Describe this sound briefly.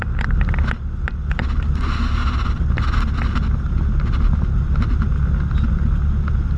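Light aircraft's piston engine running steadily, heard inside the cockpit as a constant low drone.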